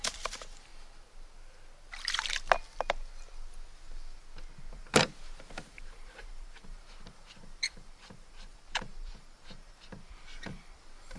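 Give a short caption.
Wet Japanese water stones and their rubber-footed stone clamp being handled and set up on an aluminium case lid: scattered knocks and clicks.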